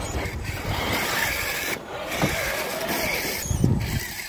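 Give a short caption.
RC crawler truck's small electric motor and gears whining, rising and falling in pitch as the throttle changes, with tyres and chassis scrabbling over rough ground.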